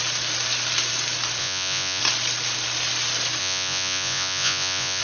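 Salmon fillets and breaded chicken frying in oil in skillets: a steady sizzle with a few scattered small pops and crackles, over a steady low hum.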